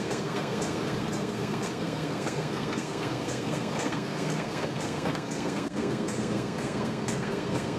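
Steady running of workshop machinery in a ceramics factory: a constant low rumble with quick, irregular clicking over it, breaking off for an instant about six seconds in.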